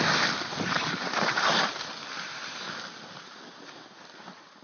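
Snow hissing under a rider sliding through deep powder, loud for about two seconds and then fading away as the rider slows to a stop.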